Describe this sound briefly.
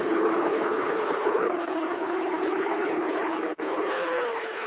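A field of supersport racing motorcycles at full throttle.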